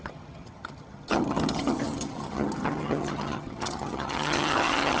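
A rolling metal garage shutter being raised, its slats rattling continuously. The rattle starts about a second in and grows louder near the end.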